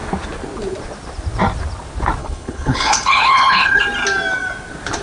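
A rooster crows once, about three seconds in: one cock-a-doodle-doo of about two seconds ending in a long held note. A few soft knocks, likely footsteps, come before it.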